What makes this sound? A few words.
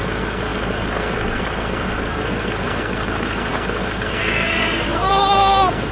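pig, goat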